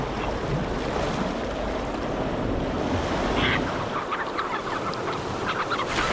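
Sea surf washing on a rocky shore, with a single short bird call about three seconds in. From about four seconds in, a flock of purple sandpipers sets up many quick high chirps over the surf.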